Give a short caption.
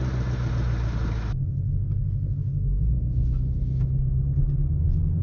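Ford Shelby GT500's supercharged 5.2-litre V8, on its stock exhaust, idling steadily.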